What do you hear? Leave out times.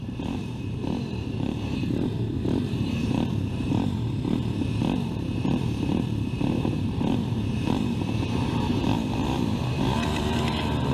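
Onboard sound of a stock 140cc single-cylinder four-stroke pit bike engine at racing speed. The revs climb and drop again and again through gear changes and corners.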